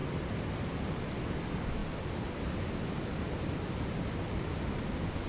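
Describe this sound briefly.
Waterfall rushing steadily.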